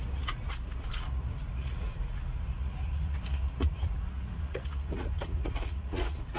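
Scattered knocks and taps as a long-handled tool is moved about and bumps inside a vehicle's cabin, the strongest about three and a half seconds in, over a steady low rumble.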